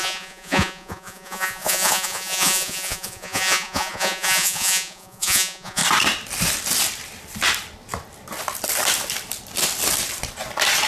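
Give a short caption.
Trading-card box wrapping and packs crinkling and rustling as hands tear them open, in irregular bursts throughout.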